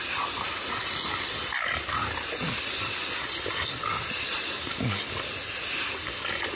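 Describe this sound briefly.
Garden hose nozzle spraying a steady, hissing stream of water onto dry straw and dirt. A French bulldog makes short vocal sounds a few times as it goes after the spray.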